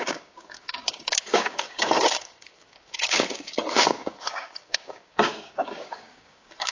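Close handling noise: irregular rustling and crinkling with light clicks and knocks as packaging and small objects are moved about right by the microphone.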